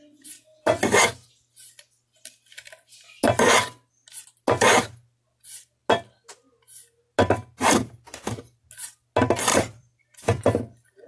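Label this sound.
knocks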